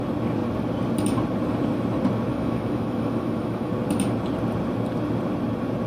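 Three short, sharp computer clicks a few seconds apart, each a quick doubled click, over faint steady room hiss.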